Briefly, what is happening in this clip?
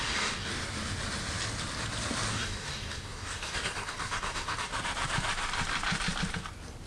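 A magnesium float scraping over wet concrete in a few short strokes.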